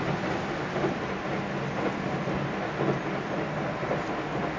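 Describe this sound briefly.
JR 311 series electric multiple unit running away across a steel girder railway bridge, its rolling rumble fading steadily, with a few faint wheel clicks over rail joints as it recedes.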